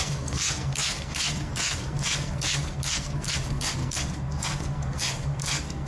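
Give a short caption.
Alta 500 chemical-resistant trigger spray bottle being pumped over and over.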